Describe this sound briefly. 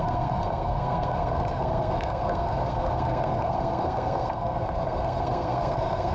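Steady rush of wind and wet-tyre spray from a road bicycle riding at speed on a rain-soaked road, heard from the handlebars.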